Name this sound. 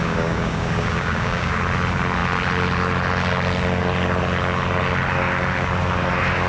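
jet engine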